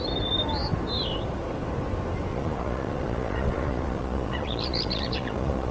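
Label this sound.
robin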